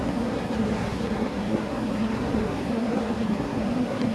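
Ultrasonic cleaning tank running with its immersed transducers driving the water while liquid is pumped through it: a steady hum with a hiss over it.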